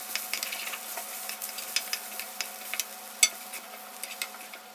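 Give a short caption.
Glass noodles, shrimp and water mimosa sizzling faintly in a metal wok while a metal spatula stirs and tosses them, with irregular scraping clicks of the spatula on the wok.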